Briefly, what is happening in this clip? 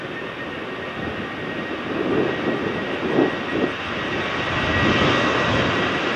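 Jet airliner's engines: a high whine that builds.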